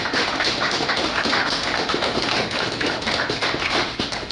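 Small audience applauding with many irregular hand claps, fading out near the end.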